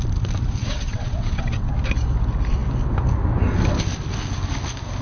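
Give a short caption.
Dry stalks and leaves crackling and potting soil crumbling as a dead Jerusalem artichoke plant is pulled by its root ball out of a clay flower pot. The crackle and rustle go on without a break over a steady low rumble.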